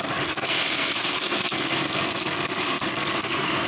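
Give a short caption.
Tuna, egg and carrot patties sizzling as they fry in oil in a four-cup nonstick pan.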